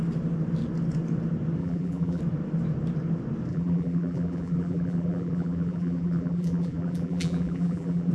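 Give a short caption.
Scattered small clicks and ticks of hands and small tools handling the parts of a GEPRC CineLog 35 cinewhoop drone during repair, over a constant low hum.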